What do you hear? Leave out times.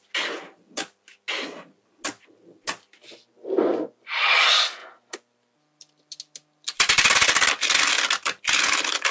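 Small magnetic balls clicking and snapping together as slabs and bars of them are joined and pressed into shape by hand.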